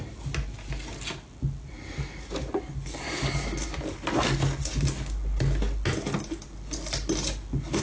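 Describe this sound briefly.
Hands handling and opening a rigid cardboard box: irregular taps, light knocks and scrapes of fingers and cardboard.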